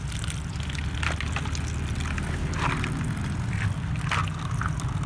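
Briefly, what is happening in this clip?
Plastic toy trucks clicking and clattering as they are set down in a plastic mesh basket, over a steady low hum.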